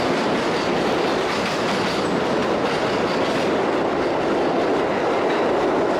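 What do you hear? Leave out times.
New York City subway 6 train running through a tunnel, heard from inside the car: a steady, loud rumble and rush of steel wheels on rail.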